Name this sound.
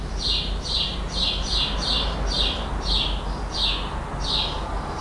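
bird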